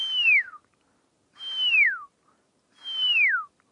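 A person whistling an owl call: three clear, breathy notes, each sliding down in pitch, about one every second and a half, imitating the owl to draw it in.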